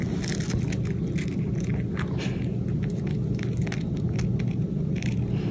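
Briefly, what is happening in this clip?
A hamster nibbling the edge of a dry cracker: faint, quick, irregular crunching clicks.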